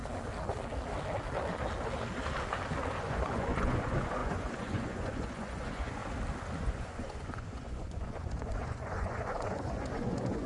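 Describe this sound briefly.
Skis sliding and hissing over soft fresh snow.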